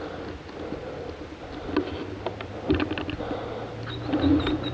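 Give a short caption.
Footsteps rustling through brush and dry twigs snapping, with a few short dog barks.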